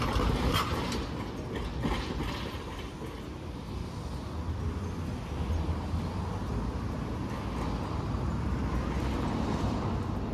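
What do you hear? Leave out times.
Hiroshima streetcar 809 rolling past close by.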